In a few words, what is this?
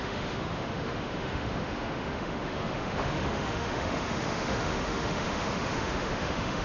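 surf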